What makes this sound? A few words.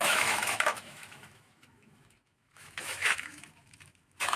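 rubble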